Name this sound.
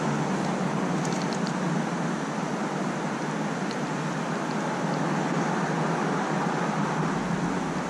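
ambient noise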